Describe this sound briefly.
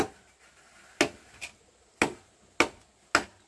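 Wood being chopped with a blade, cutting a pole in two.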